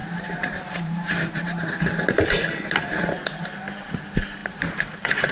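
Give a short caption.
Handling noise: scattered clicks, knocks and scrapes as a camera is repositioned and things are moved about on a workbench.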